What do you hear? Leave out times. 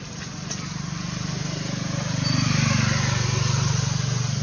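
A motor vehicle's engine passing by.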